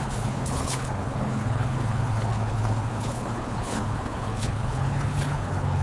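Engine of a 2007 Ford F-150 Harley-Davidson with a Saleen-supercharged V8 idling steadily, heard from inside the cab as a low, even hum, with a few faint clicks.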